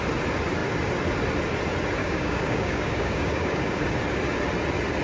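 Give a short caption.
Steady background machinery noise of an industrial plant floor.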